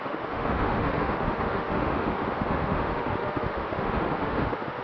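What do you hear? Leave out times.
Steady wind rush over the onboard camera's microphone of a Sonicmodell Mako FPV flying wing in flight.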